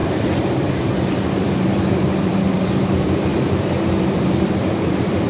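Steady mechanical hum and rumble of a New York subway train standing at the station, with a low humming tone throughout and no change in loudness.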